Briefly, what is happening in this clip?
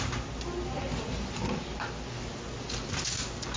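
Potato pieces being set down one by one around a leg of lamb, giving irregular light clicks and knocks.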